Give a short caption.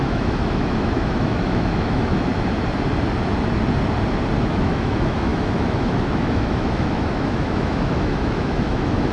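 The Rhine Falls rushing: a steady, unbroken roar of heavy water.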